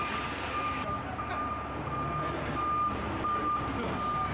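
Heavy rescue fire truck backing into its bay. Its reverse alarm beeps steadily about twice a second over the low rumble of the truck's engine.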